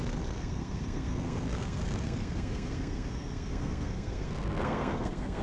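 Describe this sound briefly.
Motorized bicycle's small engine running at road speed, heard through heavy wind rush on the microphone.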